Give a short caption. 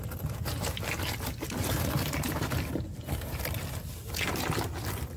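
Live fish dropping and flapping against a woven plastic basket as they are shaken out of a fishing net, with the net rustling: an irregular patter of slaps and knocks.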